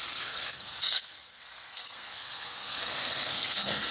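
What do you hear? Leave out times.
Garden hose spray nozzle spraying water onto the compost-and-straw bedding of a worm bin.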